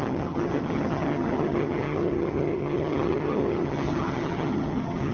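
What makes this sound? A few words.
motorcycle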